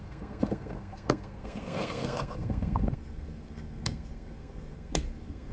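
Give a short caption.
Wooden parts of a handmade clock model rubbing and scraping as the top piece is pressed onto its wooden posts.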